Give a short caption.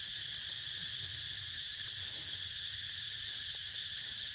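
Loud, steady forest insect chorus: a continuous high-pitched drone that does not change.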